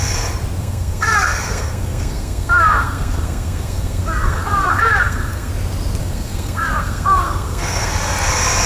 Zushiokukachōchō, Yamashina-ku, Kyōto-shi, Kyōto-fu, Japonia - gate in the forest
ambience in a forest on a rainy day. you can also hear a metal gate being open. (roland r-07)